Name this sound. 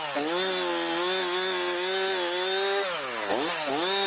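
chainsaw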